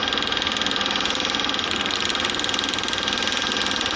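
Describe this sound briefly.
Steady mechanical running noise of a small motor, with a constant high-pitched whine.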